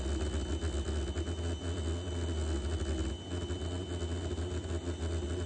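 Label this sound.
pulsejet engine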